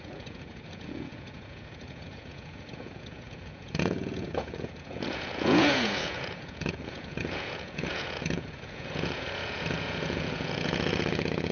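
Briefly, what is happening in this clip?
Motorcycle engines idling in a waiting line.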